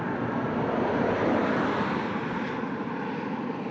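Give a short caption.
A vehicle passing on the road.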